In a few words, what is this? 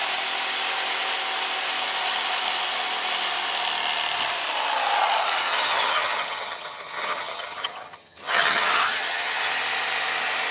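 reciprocating saw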